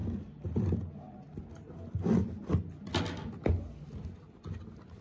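Cardboard shipping box being opened by hand: scissors slit the packing tape, then the flaps are pulled apart. Scattered scrapes, rustles and knocks of cardboard are heard.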